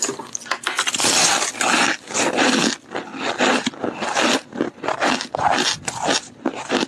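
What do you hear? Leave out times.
Chunks of soft freezer frost crunching right at a small earphone microphone, in rapid, irregular crunches without let-up.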